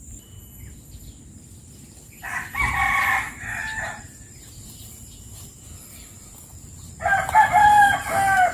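A rooster crowing twice, a few seconds apart, each crow lasting about a second and a half.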